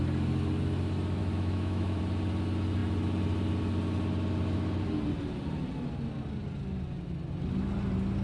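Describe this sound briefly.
Leyland National Mark 1 bus's turbocharged Leyland 510 six-cylinder diesel, heard from inside the saloon while the bus is driving.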